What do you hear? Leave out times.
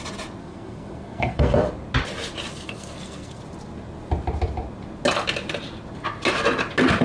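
Hard plastic containers handled on a wooden counter: a powder tub, its lid and the parts of a shaker bottle clicking and knocking as a drink is made up, in scattered sharp taps with quiet gaps between.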